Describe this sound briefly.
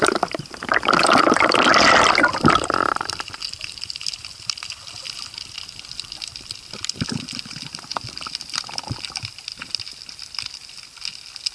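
Water gurgling and bubbling around an underwater camera during a spearfishing dive, coming in loud surges with quieter stretches between.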